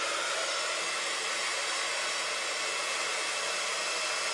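Embossing heat gun blowing steadily, a constant loud rush of air with a faint hum, melting embossing powder on a painted MDF shape.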